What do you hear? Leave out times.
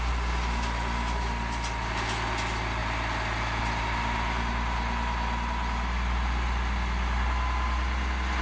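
CAT 3126 7.2-litre straight-six diesel of a Sterling dump truck running steadily while the hydraulic hoist raises the dump bed.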